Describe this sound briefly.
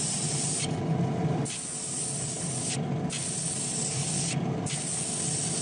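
Small gravity-feed spray gun spraying red automotive base coat onto a diecast model car body.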